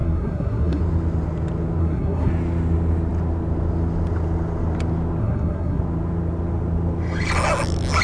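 A boat motor running with a steady low hum, with a few faint clicks from a spinning reel being cranked. Near the end comes a rising rush of rubbing noise as clothing brushes against the microphone.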